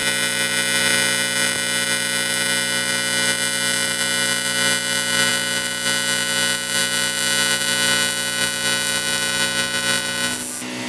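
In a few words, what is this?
TIG welding arc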